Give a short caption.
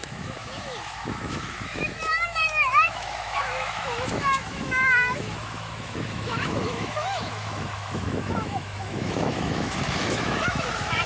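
Indistinct voices of people close by.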